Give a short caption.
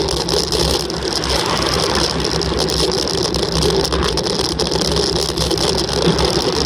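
Road bicycle being pedalled uphill at a steady cadence: an even mechanical whir from the chain and drivetrain over a low rumble of tyres on asphalt.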